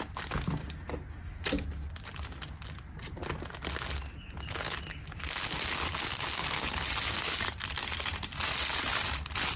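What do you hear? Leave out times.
Clear plastic packaging bag crinkling and rustling as it is handled and opened, with irregular crackles.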